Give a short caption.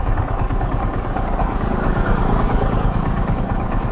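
Yamaha R15 V3 motorcycle's single-cylinder engine running steadily.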